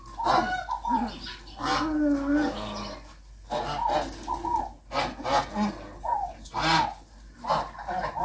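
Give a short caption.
A German Shepherd puppy, about two weeks old, whining and crying in a string of short, high, rising-and-falling calls while it is dosed with liquid dewormer from a syringe, protesting the medicine's unfamiliar bitter taste.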